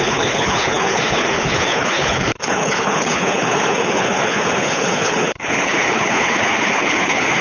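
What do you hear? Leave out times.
Steady rushing of flowing river water, with a few faint clicks of kitchen utensils now and then.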